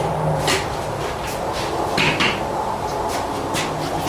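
Workshop handling noise: a few light knocks and clicks from tools and lumber being set down and moved. The loudest is a quick double knock a little over one and a half seconds in, over a steady low hum.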